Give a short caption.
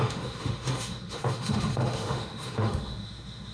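Box turtles moving about in a stainless steel sink.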